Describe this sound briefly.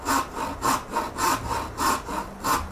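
Back saw cutting a small piece off a wooden scoop blank in quick, even strokes, with light pressure that lets the teeth do the work.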